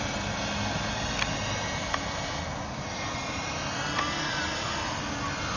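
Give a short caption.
Walkera F210 FPV racing quadcopter flying fast passes, its brushless motors and propellers making a high whine that rises and falls in pitch over and over as it speeds up, turns and sweeps past.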